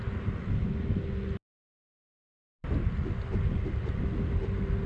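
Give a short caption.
Wind buffeting the microphone and tyres rumbling on asphalt as a bicycle is ridden, with a steady hum running through.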